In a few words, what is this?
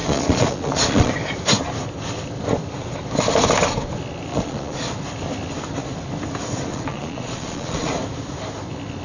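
dog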